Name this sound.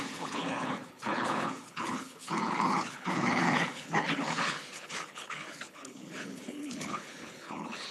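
dog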